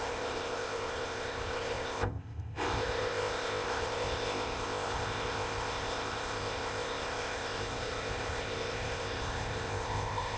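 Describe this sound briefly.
Small electric winch motor running steadily with a whine, winding in the line that pulls a loaded fishing kayak up a wooden ramp into a pickup bed.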